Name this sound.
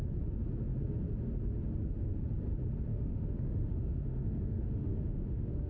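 vehicle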